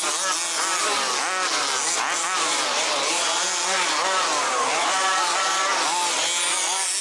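Several 1/5-scale RC buggies' small two-stroke petrol engines racing, their buzzing pitch rising and falling as they rev up and back off, overlapping one another.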